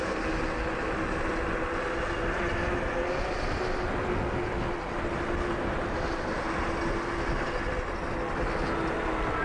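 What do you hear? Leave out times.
Wind rushing over the microphone of a moving rider on a group e-bike ride.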